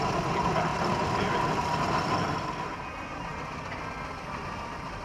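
Steam road roller running as it passes close and moves away: a steady mechanical rumble with a steady whine, louder in the first half and dropping away about halfway through.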